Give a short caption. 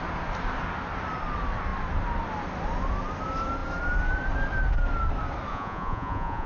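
An emergency vehicle's siren in a slow wail.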